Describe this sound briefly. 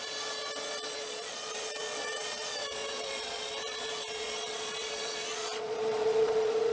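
Plunge track saw running and cutting plywood along its guide rail, its motor a steady whine.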